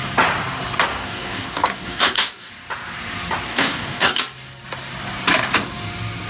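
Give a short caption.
Spida Extruder wood-framing machine running: a steady motor hum with frequent sharp knocks and clanks as lumber feeds through its clamps and rollers. The hum drops away briefly a few times.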